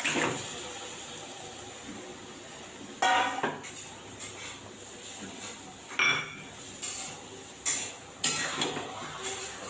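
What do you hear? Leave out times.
Metal spatula knocking and scraping against a metal kadai as marinated chicken is stirred into onion masala.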